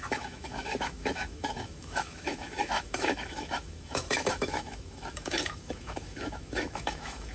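Metal spatula scraping and clinking against a frying pan as a sauce is stirred, with a quick run of sharp knocks about four seconds in.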